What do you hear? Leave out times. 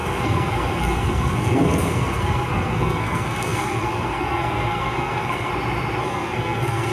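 Clear adhesive tape being peeled slowly off a tabletop, with a few short rips and taps.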